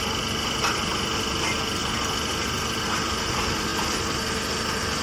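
Hay baling machinery running steadily: a constant mechanical hum with several steady tones. A few brief high chirps or squeaks cut through it, the loudest near the end.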